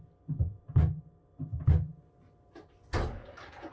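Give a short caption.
Kitchen handling noises.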